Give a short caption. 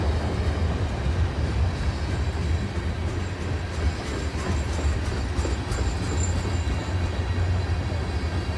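A CN freight train's cars rolling past on the main line with a steady rumble of wheels on rail.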